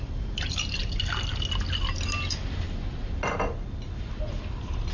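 Wine poured into a wine glass for about two seconds, with a high ringing tone as it fills, then a single clink of glass on a hard surface about three and a half seconds in.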